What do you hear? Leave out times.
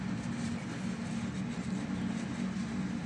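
Steady low rumbling background noise with a constant hum, unchanging and without distinct events.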